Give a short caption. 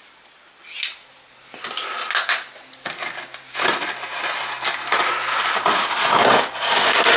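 Cardboard shipping box being handled and its packing tape slit open with a knife: irregular scrapes, taps and crackles of cardboard.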